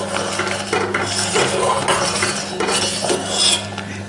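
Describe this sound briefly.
Steel ladle stirring and scraping thick rice kheer in a stainless steel pan, with metal-on-metal clinks against the pan.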